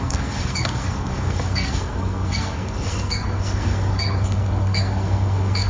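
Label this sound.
chipmunk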